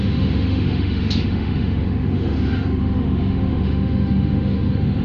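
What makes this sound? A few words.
rumble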